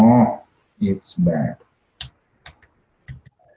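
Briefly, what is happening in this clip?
Computer keyboard keystrokes.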